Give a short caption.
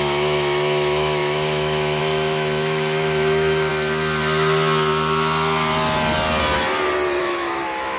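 Pulling vehicle's engine held at high, steady revs under full load during a pull.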